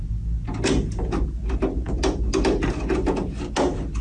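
Screwdriver driving the lid screws back into the rear of a metal desktop DVR case: an irregular run of small metal clicks and scrapes, starting about a second in.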